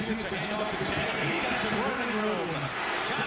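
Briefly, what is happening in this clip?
Football game broadcast audio: a commentator's voice calling the play, with several short knocks.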